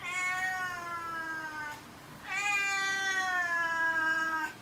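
Domestic cat meowing twice, two long drawn-out calls each falling slightly in pitch, with a short pause between them: a cat asking to have a door opened.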